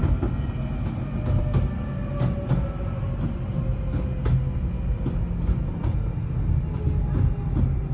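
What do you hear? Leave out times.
Inside a London Underground 1995 Stock train braking into a terminus: the motor whine falls steadily in pitch under a loud low running hum as the train slows.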